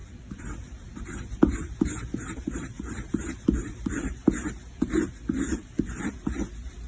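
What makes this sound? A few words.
crayon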